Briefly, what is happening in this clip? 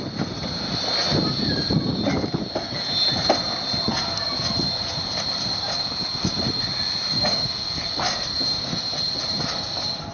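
A freight train of covered car-carrier wagons rolling past at low speed, its wheels rumbling and clicking over the track with a steady high-pitched wheel squeal.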